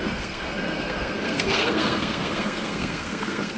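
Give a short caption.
Electric mountain bike with a 1000 W Bafang mid-drive motor ridden along a dirt singletrack: a steady rumble of tyres over the trail and wind on the microphone, with occasional sharp knocks from the bike over bumps.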